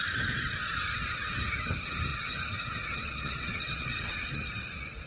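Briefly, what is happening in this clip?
Railroad passenger cars rolling slowly past: a steady rumble of steel wheels on the rails with a high, hissing wheel screech.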